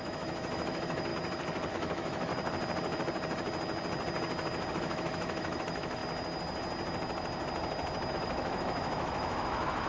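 Helicopter hovering close overhead: fast, steady rotor chop with a constant turbine whine, heard from just beneath it on the rescue winch cable.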